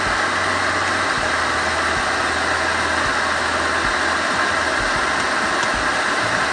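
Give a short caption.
MSR DragonFly liquid-fuel stove burning white gasoline at a steady flame, giving a constant, even rushing hiss.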